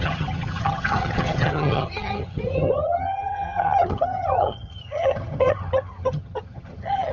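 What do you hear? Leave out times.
A yellowfin tuna thrashing and splashing at the side of a small boat as it is gaffed and hauled aboard.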